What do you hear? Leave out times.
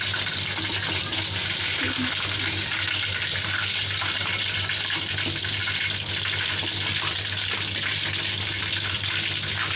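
Chicken pieces deep-frying in hot oil in a pan: a steady sizzle full of fine crackles.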